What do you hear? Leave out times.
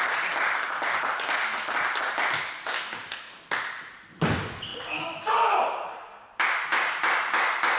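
Table tennis rallies.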